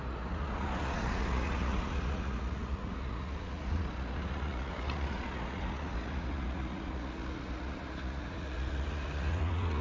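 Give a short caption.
Road traffic: motor vehicle engines running and road noise.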